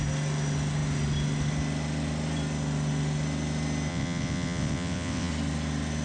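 Kubota BX23S compact tractor's three-cylinder diesel engine running at a steady speed while the tractor drives with a loaded front bucket.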